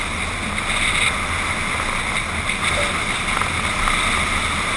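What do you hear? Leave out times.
Ford F-150 pickup driving along a sandy dirt trail: a steady rush of wind and tyre noise, picked up by a camera on the hood. A few short knocks come from the rough track.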